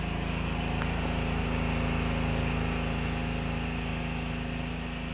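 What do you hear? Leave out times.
Steady low hum of a distant engine, with a few faint ticks.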